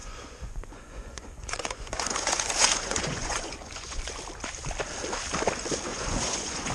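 A person wading through shallow river water, sloshing and splashing with each stride; the splashing starts and grows louder about two seconds in.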